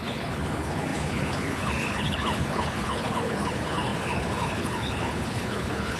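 Birds calling in a quick run of short chirps, several a second, over a steady low rumble.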